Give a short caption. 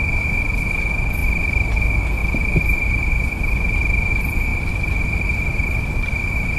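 Cicadas droning as one steady high-pitched whine.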